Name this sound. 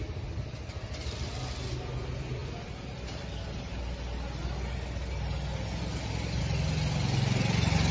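vehicle engine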